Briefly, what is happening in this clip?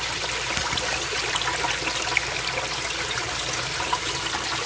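A small stream of water trickling and splashing down a narrow rock crevice into a shallow pool, steady throughout.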